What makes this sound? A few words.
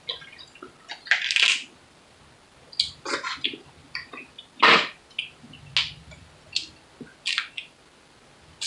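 crawfish shell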